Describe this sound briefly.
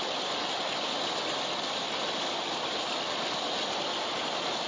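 John Deere 70 two-cylinder tractor engine running steadily under load, mixed with the clatter of a pull-type International 990 haybine cutting hay. The mix is loud and unbroken, heard from the tractor seat.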